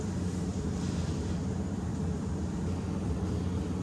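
A steady, loud low rumble, even and unbroken, like a running motor or gas burner.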